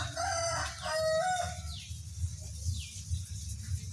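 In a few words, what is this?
rooster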